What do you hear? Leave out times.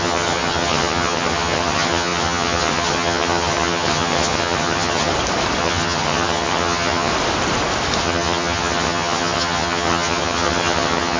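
Steady rain falling, an even hiss with scattered sharp drop ticks, holding at one level throughout.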